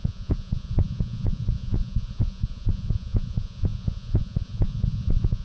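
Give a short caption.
A fast human heartbeat, its beats coming in an even, unbroken rhythm over a low hum.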